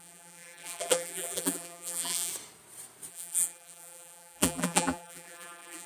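Stainless steel mixer-grinder jar and lid being handled: sharp metal clinks and knocks in three short spells, right at the start, about a second in, and about four and a half seconds in, as the lid is pressed on and the jar is moved. The mixer motor is not running.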